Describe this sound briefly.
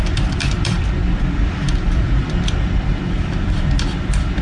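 Precision screwdriver turning a small screw on a GPU retaining lock, giving scattered light clicks and ticks over a low steady hum.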